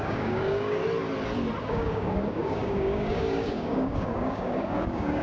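Drift cars' engines revving, the pitch rising and falling over and over over a steady low rumble.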